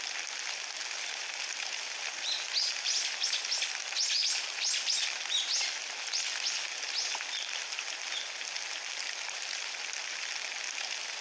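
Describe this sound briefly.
Rain falling on fallen leaves: a steady patter of many small drops.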